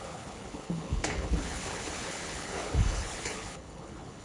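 Onion-tomato masala hissing and sizzling in a steel kadhai just after a little water has been poured in, with a few low knocks of the steel ladle against the pan. The hiss drops away sharply near the end.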